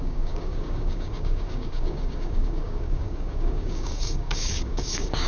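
Pencil scribbling on paper in quick back-and-forth strokes, shading in a small drawn triangle, with a few louder scrapes a little past the middle.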